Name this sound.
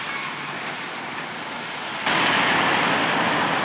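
truck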